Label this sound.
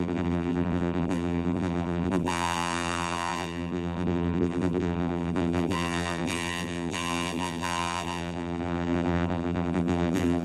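freight train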